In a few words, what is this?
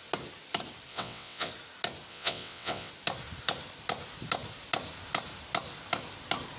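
hammer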